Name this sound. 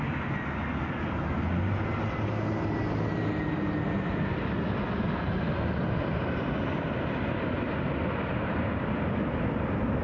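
jet airliner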